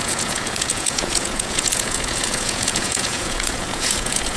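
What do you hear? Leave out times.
A small birch-bark and kindling fire catching.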